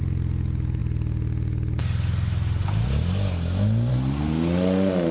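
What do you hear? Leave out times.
BMW E93 335i's 3.0-litre turbocharged straight-six running through an aftermarket full exhaust with twin-pipe tips. It is revved in two quick blips, settles into a steady low drone.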